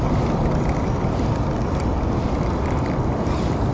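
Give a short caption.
Steady low rumble of wind blowing across the microphone.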